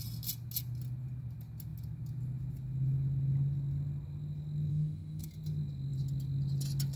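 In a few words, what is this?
wood stove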